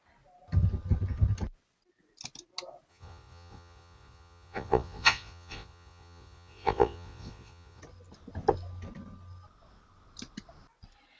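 Sparse, irregular clicks of computer keys being typed, picked up faintly over a video call, with a faint low hum through the middle and a short muffled thump about half a second in.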